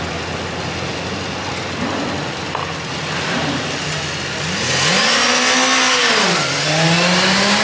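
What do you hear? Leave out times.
Two sport motorcycles at a drag-strip start line, engines idling.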